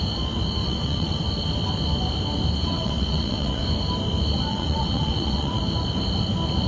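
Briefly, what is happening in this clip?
Crickets chirping steadily at night in two high, unbroken trills, over a low rumble.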